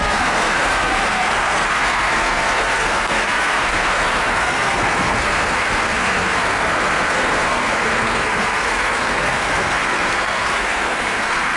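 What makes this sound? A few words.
applause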